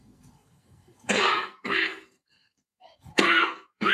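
A person coughing: two coughs a little over a second in, then another pair near the end.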